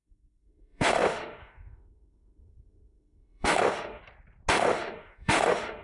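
Four unsuppressed shots from a Ruger SR22 .22 LR semi-automatic pistol: one shot, a pause of nearly three seconds, then three more about a second apart. Each crack trails off in a short echo.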